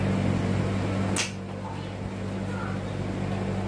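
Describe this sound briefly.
Steady electrical mains hum.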